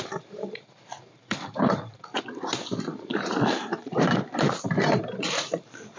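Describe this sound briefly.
Irregular rustling and crinkling of nylon backpacks and a tarp groundsheet being handled, with a few sharp knocks in between.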